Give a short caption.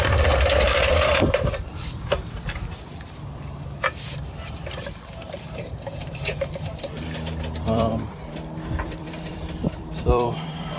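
Steel floor jack rolled over concrete.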